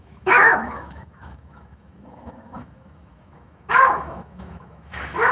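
German Shorthaired Pointer barking: one bark about half a second in, then two more about a second and a half apart in the second half.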